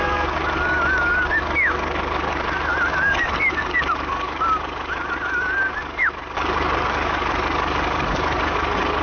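Steady tractor-style engine idle, a low even knocking run, with short warbling chirps over it for the first two-thirds. The sound changes abruptly a little before the end.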